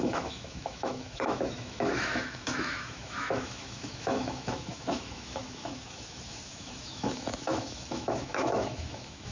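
Plastic slotted spoon scraping and knocking against a non-stick frying pan in irregular short strokes as scrambled eggs with vegetables and cuchunuc flowers are stirred.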